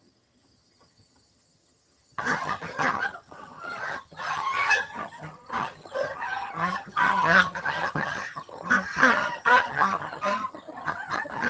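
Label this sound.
goose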